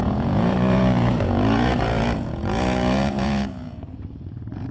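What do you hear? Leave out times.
Off-road motorcycle engines revving up and down as the bikes climb a steep dirt hill, the pitch rising and falling with the throttle.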